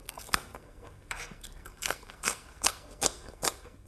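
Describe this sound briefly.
Close-miked chewing and crunching as boiled pork intestines are eaten with fresh, crisp leaves, with wet mouth sounds between bites.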